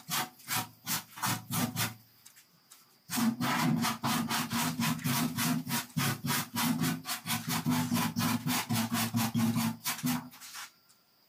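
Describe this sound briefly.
A paintbrush dragged back and forth over the old Toyota Kijang's painted steel bonnet, brushing on a wood-grain finish.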